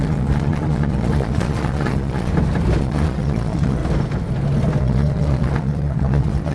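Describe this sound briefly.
Vehicle engine running at low speed, heard from inside the cab, with frequent knocks and rattles as the vehicle bounces over a rutted dirt track.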